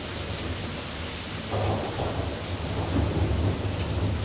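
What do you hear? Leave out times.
Steady rain falling through a thunderstorm, with thunder rumbling low beneath it.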